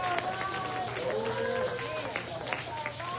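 Voices calling out in drawn-out, wavering cries, with quick sharp claps throughout.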